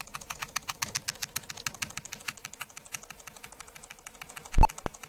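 Computer keyboard keys tapped rapidly and faintly, the Escape key spammed at about ten presses a second, thinning out after about three seconds. About five seconds in comes a short, louder beep-like blip, followed by one more click.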